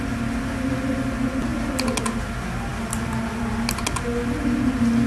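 About six sharp clicks of a computer keyboard and mouse, some in quick pairs, starting about one and a half seconds in, over a steady low hum.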